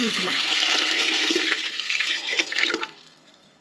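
Water poured from a stainless-steel pot into a clay pot over balls of pearl millet dough. It splashes steadily for about three seconds and then stops.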